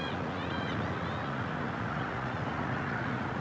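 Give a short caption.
Many birds calling over a steady background hiss.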